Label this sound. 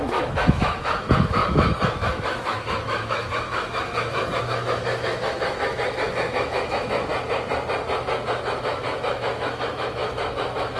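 model train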